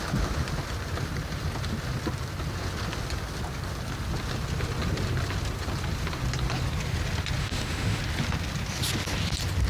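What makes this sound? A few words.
rain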